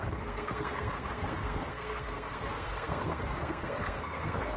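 Passenger train in motion, heard from its open doorway: a steady rumble of the running train mixed with rushing wind on the microphone. A faint steady hum sounds through the first half.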